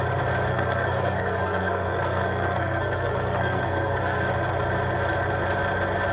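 CFMOTO CForce 520 ATV's single-cylinder engine running steadily at a constant road cruising speed.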